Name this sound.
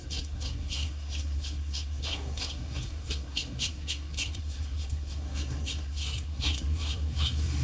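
razor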